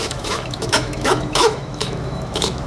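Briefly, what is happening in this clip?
A spoon scraping and pressing wet, coarsely ground beetroot and tomato pulp against a stainless-steel mesh strainer, in irregular strokes. It is squeezing the pulp and juice through the mesh and holding back the seeds.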